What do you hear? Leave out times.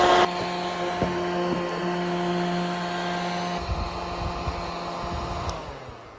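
Small battery-powered desktop vacuum running, its motor giving a steady whine over a hiss of air as it is pushed over a wooden desk sweeping up eraser shavings.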